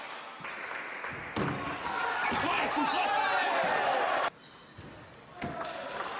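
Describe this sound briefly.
Several voices calling and shouting in a large hall, with a few sharp knocks among them.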